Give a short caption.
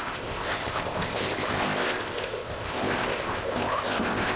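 Small sea waves washing up over fine shingle and shell grit and draining back through it.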